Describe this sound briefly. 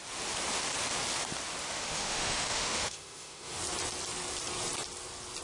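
Heavy hurricane rain pouring and hissing on pavement, dotted with the patter of drops, cutting off and restarting abruptly a few times. In the last part, strong wind gusts buffet the microphone over the rain.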